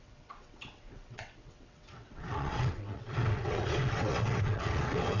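Hand-cranked pencil sharpener grinding a pencil. A few light clicks come first, then about two seconds in a rasping grind starts that pulses about twice a second as the crank turns.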